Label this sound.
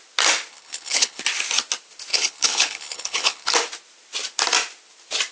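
playing cards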